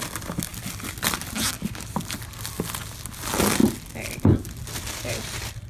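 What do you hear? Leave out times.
Clear plastic shrink-wrap being torn and peeled off a cardboard board game box, crinkling in quick bursts.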